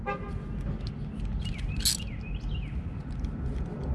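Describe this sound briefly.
Hand-tool work under a car hood: scattered metal and plastic clicks and taps.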